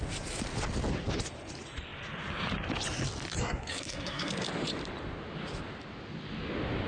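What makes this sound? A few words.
zipper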